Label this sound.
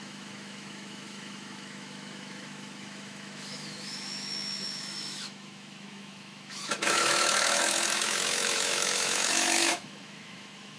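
power tool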